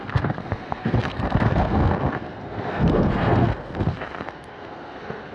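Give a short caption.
Ocean whitewater rushing and splashing right at the microphone.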